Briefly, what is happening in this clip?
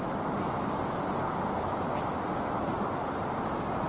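Steady low hum of distant city traffic, even and unbroken.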